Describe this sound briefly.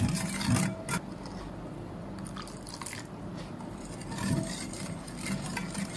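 Metal wire whisk beating milk in a glass bowl: quick, rhythmic scraping and swishing of the wires against the glass.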